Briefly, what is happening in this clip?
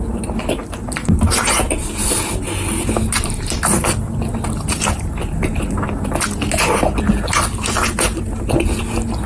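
Close-up chewing and biting of sunny-side-up fried eggs.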